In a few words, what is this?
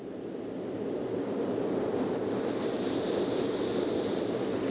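rushing noise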